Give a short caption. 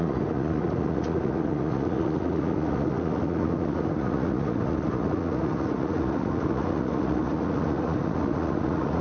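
Steady drone of airflow and jet engines inside the passenger cabin of an Airbus A321-200 airliner in flight.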